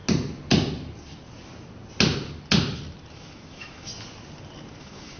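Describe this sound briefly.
Sharp knocks on patterned cement floor tiles being tapped down to bed them into wet mortar.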